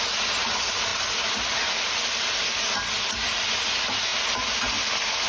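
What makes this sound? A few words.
stir-fry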